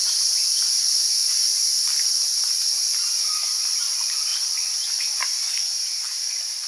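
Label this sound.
insect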